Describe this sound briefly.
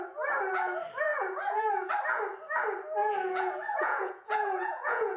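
Doberman howling.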